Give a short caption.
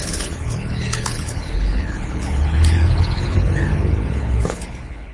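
Outdoor ambience: a low rumble of wind on the microphone.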